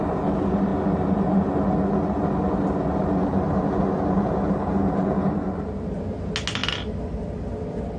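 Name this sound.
forge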